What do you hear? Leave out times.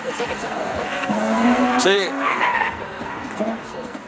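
A car being drifted: its engine is revved up and down again and again while the tyres squeal and skid through long slides.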